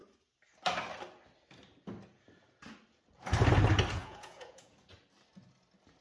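Rotax 377 two-stroke twin snowmobile engine cranked by its pull-cord recoil starter with the spark plugs out, turning over against a compression gauge. A few short tugs and rattles, then one hard pull about three seconds in.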